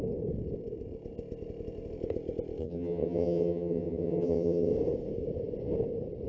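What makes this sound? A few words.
dirt bike engine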